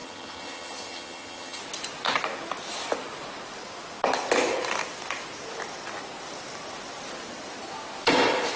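Scattered knocks and clicks of tools and parts being handled on a workbench: a few light taps, two sharp knocks about four and a half seconds in, and the loudest knock, with a short ring, near the end.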